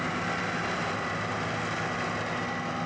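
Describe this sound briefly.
Cat Challenger 55 tracked tractor's Caterpillar 3126 diesel engine running steadily under load as it pulls a disk harrow through soil.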